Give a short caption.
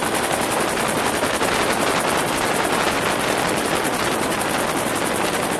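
Bell UH-1 Huey helicopter in flight, heard from inside the cabin: a loud, steady din of rotor and turbine with rapid, even rotor pulses.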